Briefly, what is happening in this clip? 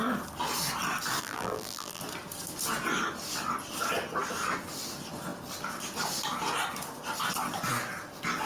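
Two dogs play-fighting: short growls and yips in quick, irregular succession, mixed with scuffling.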